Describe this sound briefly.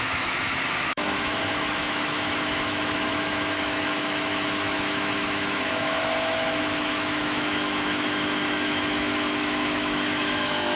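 HLSQ-450 bridge stone cutting machine's circular diamond saw blade cutting through a water-cooled stone slab.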